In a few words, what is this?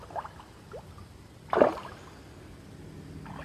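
fish splash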